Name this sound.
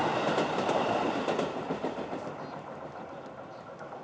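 train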